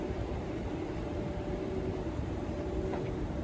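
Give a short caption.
Two KiHa 110 diesel railcars with their engines shut off, hauled slowly past by an EF81 electric locomotive.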